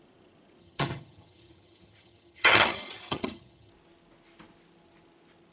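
Kitchenware knocking and clattering on a countertop: one sharp knock, then about a second and a half later a louder, longer clatter ending in two quick knocks.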